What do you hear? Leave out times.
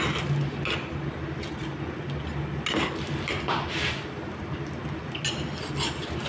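Metal fork and knife cutting into an omelette, with scattered light clicks and scrapes against a bamboo cutting board, over a faint low hum.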